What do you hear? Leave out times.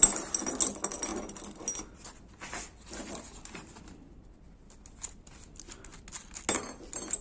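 Small zinc-plated steel hardware (nuts, coupling nuts, slotted brackets, hose clamps) clinking and rattling as it is handled and set down on a wooden workbench.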